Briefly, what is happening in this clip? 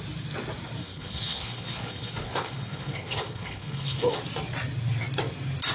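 Scattered light clinks and taps of utensils and a plate at a hot cast-iron tawa griddle, over faint sizzling and a steady low hum.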